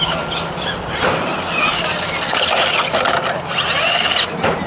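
Electric RC monster truck motor whining as it revs up and down, with a few sharp knocks partway through as the truck hits the dirt.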